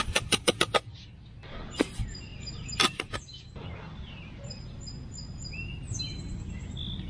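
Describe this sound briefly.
Steel brick trowel clinking and scraping in wet mortar as a mortar bed is spread and furrowed.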